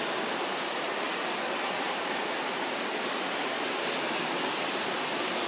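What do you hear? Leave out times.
Thunderstorm rain pouring down in a steady, even hiss.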